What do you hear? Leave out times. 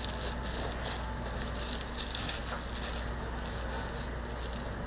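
Cheese stick donuts deep-frying in hot oil: a steady, busy sizzle of oil bubbling around the dough.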